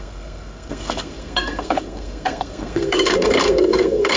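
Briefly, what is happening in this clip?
Liquid being poured and trickling, with several sharp clinks along the way.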